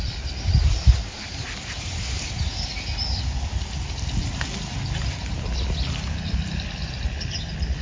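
Open-field ambience: wind rumbling on the microphone, with a few knocks near the start and faint high chirps throughout.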